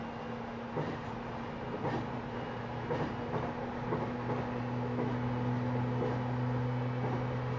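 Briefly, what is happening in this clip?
Interior running sound of a JR East E131 series 600 electric multiple unit, heard from its motor car MoHa E131-614 while under way between stations. The traction motors give a steady hum with a higher tone above it, and short clicks come from the wheels on the track.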